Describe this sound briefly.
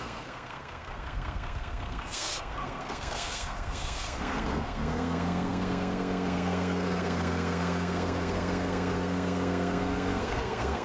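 Diesel engine of an off-road trial truck running at steady revs.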